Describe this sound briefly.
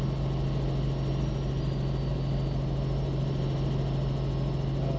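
Robinson R44 Raven II helicopter running steadily, a constant loud drone with one strong low hum that holds the same pitch throughout.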